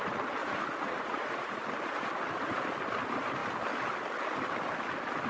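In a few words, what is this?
motorbike wind noise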